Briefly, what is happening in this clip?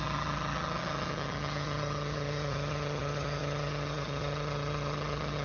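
Key-start, air-cooled single-cylinder diesel generator.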